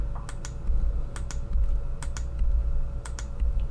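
Computer mouse and keyboard clicks in close pairs, about one pair a second, as lines are selected and deleted on screen. Under them runs a faint steady hum.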